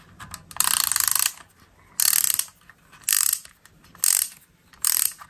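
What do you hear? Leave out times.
Orange plastic toy flying-disc launcher with its trigger squeezed, its geared mechanism giving short, loud ratcheting whirs.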